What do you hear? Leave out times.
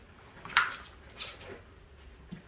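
Dogs and a puppy scuffling at play on floor cushions and a vinyl floor: paws and claws scrabbling.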